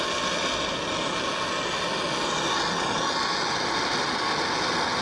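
Handheld gas torch burning with a steady hiss, its flame held on the metal sleeve of a subframe cradle mount to heat it and melt out the old bushing material.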